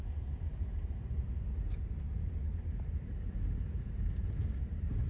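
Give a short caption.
Steady low rumble of a car driving on an unpaved dirt road, heard from inside the cabin.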